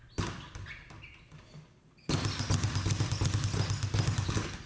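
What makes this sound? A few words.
speed bag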